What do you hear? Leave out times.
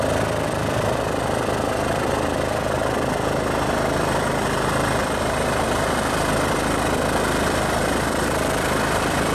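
Helicopter running steadily, heard from aboard: a constant drone with several steady tones.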